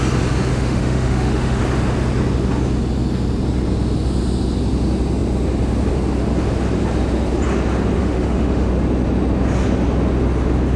Industrial soundscape near the Thy-Marcinelle wire-drawing plant, a worker moving an enormous overhead crane, and charging rolls of steel into an empty boat.